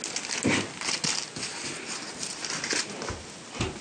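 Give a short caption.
Clear plastic wrapping on a shin pad crinkling as it is handled and pulled off.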